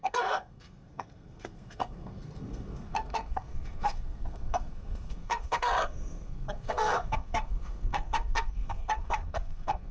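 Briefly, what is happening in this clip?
Rooster clucking in short, repeated calls.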